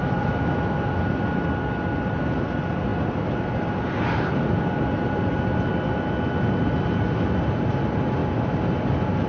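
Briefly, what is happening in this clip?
Microlino electric microcar driving at about 70 km/h, heard from inside its small cabin: a steady rush of road and wind noise.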